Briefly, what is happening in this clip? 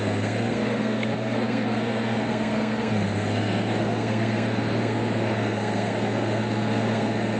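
Heavy diesel engines of logging machinery, a crawler bulldozer and a loaded logging truck, running steadily.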